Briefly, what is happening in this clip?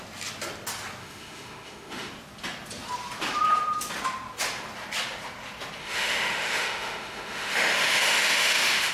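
Hands and tools working on a convertible top frame.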